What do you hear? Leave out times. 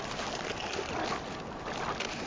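Eurasian otter thrashing at the edge of thin lake ice.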